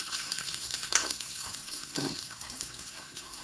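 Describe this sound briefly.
Dumplings frying in oil in a pan, sizzling and crackling with fine pops, the sizzle dying down gradually.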